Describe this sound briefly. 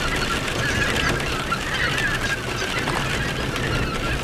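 A large mixed flock of red-breasted geese and greater white-fronted geese calling, many short calls overlapping into a steady, unbroken chorus.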